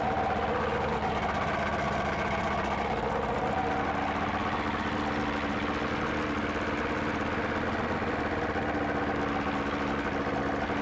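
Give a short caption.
OMC V-6 outboard running steadily with its lower unit out of the water.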